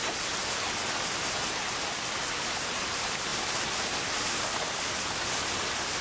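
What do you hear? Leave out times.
Steady, loud rushing of fast-flowing creek water, an even hiss with no rhythm that covers the engine of the SUV crawling over the rocks.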